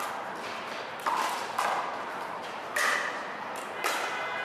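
Hollow plastic pops of a pickleball struck by paddles and bouncing on the concrete court, five in all, the loudest about three seconds in.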